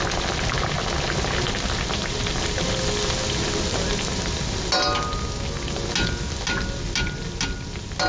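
Sopapilla dough frying in hot oil in a stainless steel pan, a steady crackling sizzle. From about five seconds in, a wire skimmer clinks sharply against the pan several times, each clink ringing briefly; the first is the loudest.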